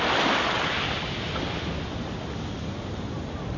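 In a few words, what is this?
aquarium bubbles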